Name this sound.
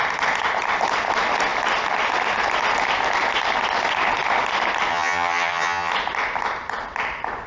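applause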